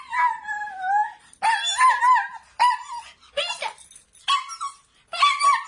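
Small white dog barking in a run of about seven high-pitched yips with wavering pitch and short gaps between them.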